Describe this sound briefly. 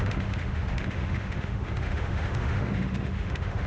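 Strong wind buffeting the microphone in a steady low rumble.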